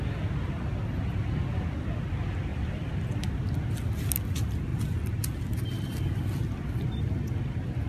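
Steady low rumble of motor vehicle engines, with a few light clicks in the middle.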